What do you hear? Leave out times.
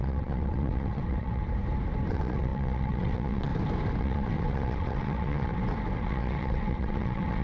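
Steady wind and road noise from riding a road bicycle, with a constant thin high hum over it.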